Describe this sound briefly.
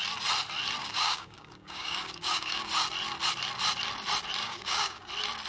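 Handheld battery-powered BBQ blower fan blowing air onto charcoal in a small kettle grill to get the coals glowing: a loud rushing air noise that surges unevenly.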